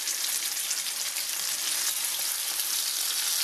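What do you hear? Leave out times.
Breaded catfish fillets frying in hot oil in a cast iron skillet.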